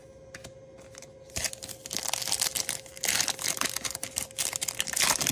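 A foil wrapper of a 2023 Topps Chrome trading-card pack being torn open and crinkled in the hands. The dense crackling starts about one and a half seconds in and lasts about four seconds.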